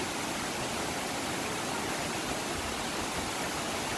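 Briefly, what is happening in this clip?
Rushing water of Shirahige Falls and the rapids of the mountain river below them: a steady, even rush of white water over rocks.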